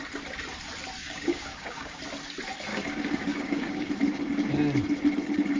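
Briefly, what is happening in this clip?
Water running from a plastic storage tank's tap into a container.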